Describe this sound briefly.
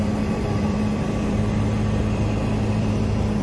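Aircraft engines droning steadily, heard inside the passenger cabin: a loud, even hum with two deep steady tones that does not change.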